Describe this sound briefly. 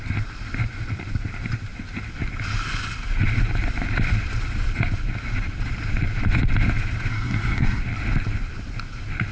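Skis sliding and scraping over hard, wind-ridged snow crust.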